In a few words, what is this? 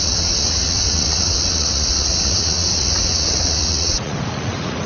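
insects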